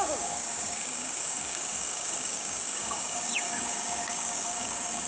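Steady high-pitched insect drone from the jungle, with a few short bird calls: a falling call just after the start and a quick chirp a little past halfway, then a single sharp tick.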